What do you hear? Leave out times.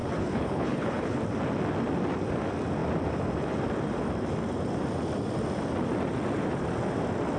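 Motorcycle riding along a road.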